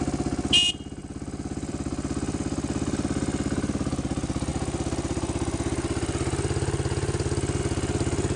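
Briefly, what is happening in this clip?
Suzuki DR350's single-cylinder four-stroke engine idling steadily through an aftermarket GPR exhaust.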